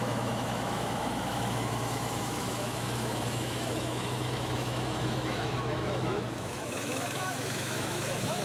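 Engine of a military coach bus running as the bus pulls slowly past over cobblestones, a steady low hum over street noise that fades away about six and a half seconds in.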